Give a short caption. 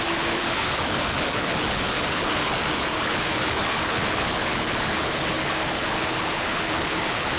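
Sport motorcycle engine accelerating hard through the gears.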